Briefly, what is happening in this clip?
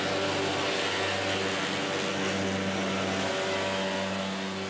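John Deere 8245R tractor's six-cylinder diesel engine working steadily under load, with the PTO-driven Claas triple disc mower spinning and cutting hay, which makes a dense whirring hiss.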